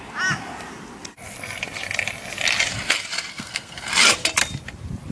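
Kick scooter wheels rolling on concrete, with several sharp clacks of the scooter striking the ground around the middle. Two short bird calls come near the start.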